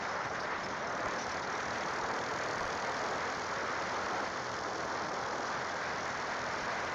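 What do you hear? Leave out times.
Small engine of a homemade scrap go-kart running steadily under way, mixed with road noise.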